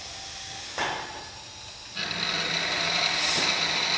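Milling machine spindle turning a drill bit: a short knock about half a second in, then from about halfway the sound gets louder and settles into a steady running noise with a high whine.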